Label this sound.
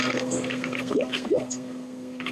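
popper lure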